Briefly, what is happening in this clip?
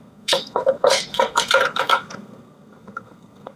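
Sharp plastic clacks and taps as an African grey parrot bites and tugs at a loose plastic dishwasher strip.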